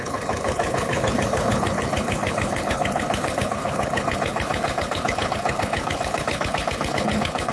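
Old Eicher tractor's diesel engine chugging with an even, heavy beat. It works harder from about a second in, the beat growing louder and quicker, with a heavily loaded sugarcane trolley behind it.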